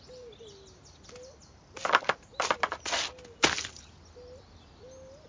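A quick flurry of four or five short, loud scuffling, scraping noises from about one and a half seconds in, as the cat-food bowl is snatched off the windowsill. Faint birdsong plays throughout.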